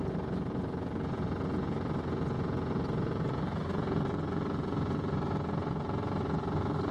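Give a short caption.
A boat's motor running steadily while the boat is under way, with an even hum and no change in speed.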